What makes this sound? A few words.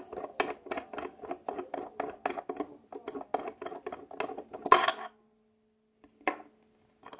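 press dies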